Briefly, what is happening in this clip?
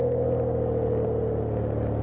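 KTM 890 Adventure's parallel-twin engine pulling the bike along at speed.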